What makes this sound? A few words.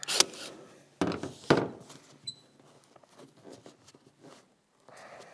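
staple gun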